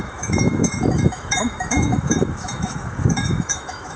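A cowbell on a young cow's neck strap clanking irregularly as the cow moves its head, with uneven low rumbling noise underneath.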